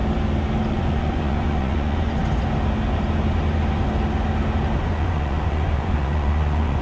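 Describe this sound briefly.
1957 Chevrolet Bel Air's 383 cubic-inch stroker V8 with dual exhaust pulling steadily at cruising speed, a deep exhaust note with road and wind noise, heard from inside the car. The engine note holds mostly steady, shifting slightly a few times.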